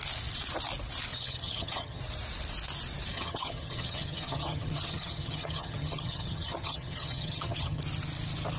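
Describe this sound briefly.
Hands mixing a mashed potato, onion and egg mixture in a bowl, making a run of irregular soft crackles and small taps.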